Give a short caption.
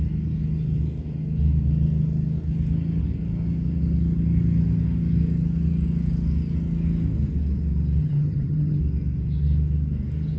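A steady low background hum, with no clear strikes or events on top of it.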